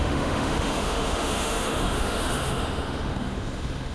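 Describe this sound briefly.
Military Police helicopter flying low overhead.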